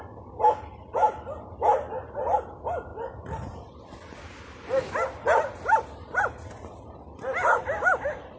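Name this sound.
dog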